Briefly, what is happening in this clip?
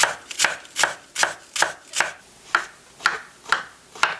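Kitchen knife chopping vegetables (onion, green onion, green chili, shiitake mushrooms) on a wooden cutting board.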